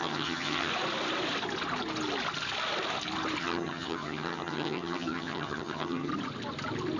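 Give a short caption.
Water running in a steady rush, with gurgling.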